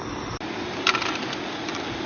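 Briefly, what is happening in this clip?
Steady rushing of the French Broad River's rapids below a road bridge, with a few light knocks.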